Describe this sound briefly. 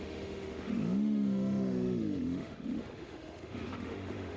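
Beta X-Trainer 300 two-stroke dirt bike engine revving up and down in repeated bursts of throttle.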